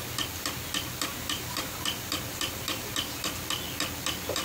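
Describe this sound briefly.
Small German Schaukeluhr (swing clock) ticking faintly, quickly and evenly: its clockwork movement is kept going by the doll on a swing that serves as the pendulum.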